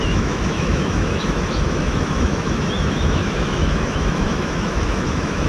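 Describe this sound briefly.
Wind buffeting the microphone as a steady low rumble.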